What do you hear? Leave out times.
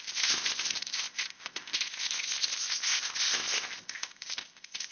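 Crinkling and crackling of a baseball card pack's plastic-foil wrapper being handled and opened, a continuous run of small crackles.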